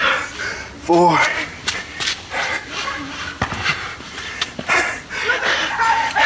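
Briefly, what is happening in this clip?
Heavy breathing and short grunts from a man working through a burpee, with a few sharp taps of hands and feet meeting the ground.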